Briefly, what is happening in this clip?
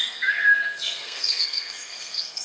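Eurasian blackbird calling.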